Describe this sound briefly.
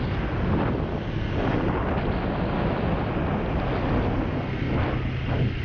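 Steady wind rushing over the microphone while riding a 2021 Honda PCX 125 scooter, with the scooter's single-cylinder engine and road noise underneath.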